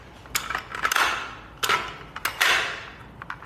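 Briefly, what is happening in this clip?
Diamondback DB15 AR-15 rifle being handled during inspection: several short scraping slides.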